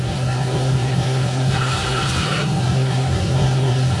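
Peugeot 205 GTI engine running steadily at a fast idle, its throttle wedged open, with a faint metallic rattle ('bruit de ferraille') from a loose sheet-metal panel touching it: the cause of the noise the owner was tracking down. A brief burst of higher-pitched noise comes about two seconds in.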